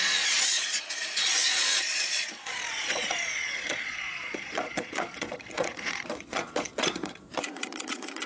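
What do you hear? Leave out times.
Hand ratchet wrench clicking in quick runs as fasteners are turned.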